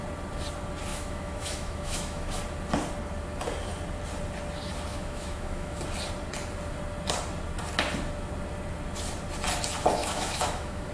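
Metal spoon stirring dry, crumbly cookie dough in a plastic tub: irregular soft scrapes and light knocks of the spoon against the tub.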